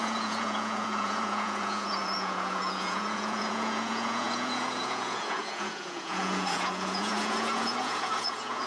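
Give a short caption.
Komatsu D31P crawler bulldozer's diesel engine running under load as it pushes rocky soil.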